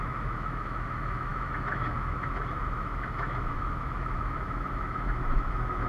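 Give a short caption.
A utility bucket truck's engine running steadily: a low rumble with a steady high-pitched whine over it.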